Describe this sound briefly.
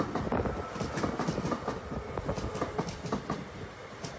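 Korail resistor-controlled (신저항) electric multiple unit passing close by, its wheels clattering rhythmically over the rail joints with a heavy rumble.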